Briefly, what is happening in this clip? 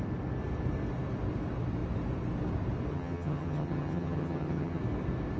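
Steady low mechanical hum and rush of a commercial kitchen's running machinery.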